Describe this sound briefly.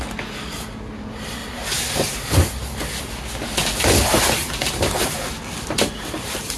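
Two people grappling on foam floor mats: scuffling and breathing.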